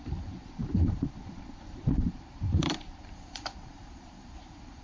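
A few scattered thumps and knocks, the sharpest about three seconds in, with a faint low rumble between them.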